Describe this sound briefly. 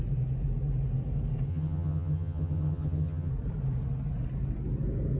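Steady low drone of a car driving, heard from inside the cabin: engine and road noise.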